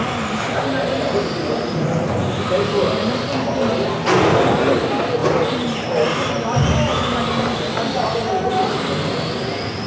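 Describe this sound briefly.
Electric 1:10 RC touring cars racing on an indoor track: high-pitched motor whines that rise and fall as the cars accelerate and brake, with a few sharp knocks along the way.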